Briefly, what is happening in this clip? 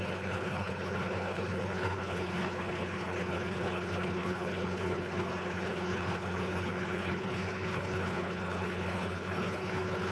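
New Holland TV-140 tractor's 7.5-litre diesel engine running steadily at a constant speed as the tractor drives slowly across the lot.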